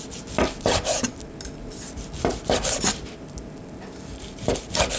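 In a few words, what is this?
knife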